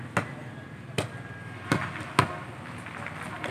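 A ball being struck or bouncing: four sharp, irregularly spaced thuds.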